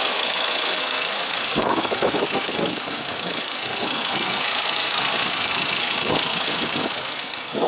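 Ford Transit 350M's diesel engine idling steadily under the open bonnet, sounding healthy. Near the end a series of irregular short thumps and scuffs comes in over it.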